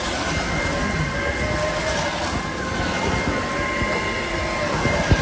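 AEG Ultimate 8000 cordless stick vacuum running on carpet with its carpet nozzle, a steady motor whine over rushing suction air as it picks up plant debris.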